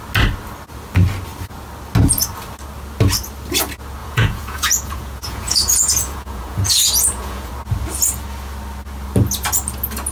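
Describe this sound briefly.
Stickers peeled off their backing sheets with short, crisp crackles and pressed by hand onto a wall board, with about a dozen sharp taps and knocks.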